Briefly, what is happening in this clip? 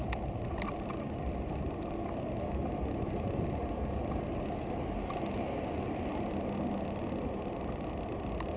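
Wind rushing over the microphone of a bicycle-mounted camera while riding, a steady low rumble.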